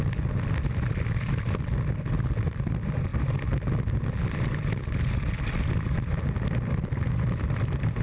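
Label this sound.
water rush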